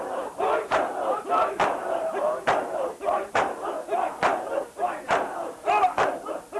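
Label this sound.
chest-beating crowd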